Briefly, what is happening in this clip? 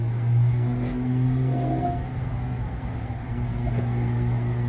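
A steady low machine hum with a few faint light clicks.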